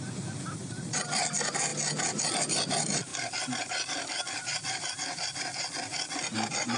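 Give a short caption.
A metal blade being sharpened on a rough rock, scraped back and forth.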